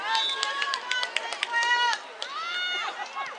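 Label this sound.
shouting voices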